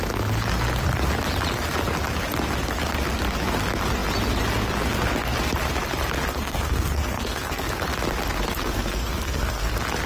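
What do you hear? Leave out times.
Heavy rain falling steadily.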